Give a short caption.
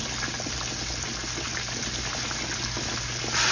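Shake 'n Bake–coated pork chops frying in hot oil in a skillet, a steady sizzle, with a few sharp knocks of utensils.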